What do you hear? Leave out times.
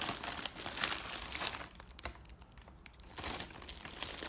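Plastic poly mailer bag crinkling and rustling as it is handled, cut open with scissors, and a plastic-wrapped item is pulled out, with a few short pauses.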